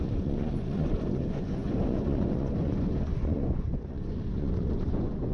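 Wind buffeting the microphone over a steady rumble of kick-scooter wheels rolling fast over rough asphalt, as a husky pulls the scooter downhill.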